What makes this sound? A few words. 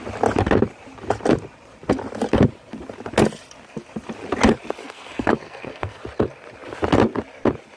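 handling noise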